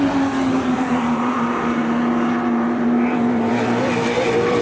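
Mk1 Ford Capri race car's engine running on track at steady revs, its pitch sagging slightly, then a brief rise in revs near the end.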